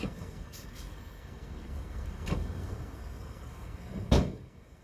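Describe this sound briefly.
Heavy dump truck's diesel engine running.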